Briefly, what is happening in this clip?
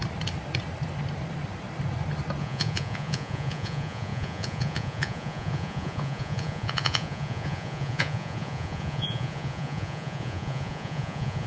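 Two wooden spatulas scraping and knocking against a steel wok while meat and bell peppers are stir-fried.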